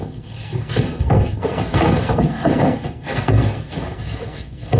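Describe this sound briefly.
Hands working in a Land Rover Defender's engine bay: irregular clunks, knocks and rubbing as parts and hoses are handled and pulled loose.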